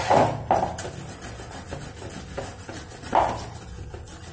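Boiled potato being grated on a steel box grater: a few short, soft scraping strokes, the loudest about three and a half seconds in, with faint rubbing between.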